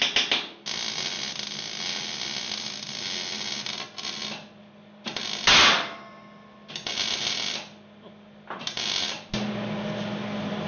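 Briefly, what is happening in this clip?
Plasma cutter hissing as it cuts steel plate.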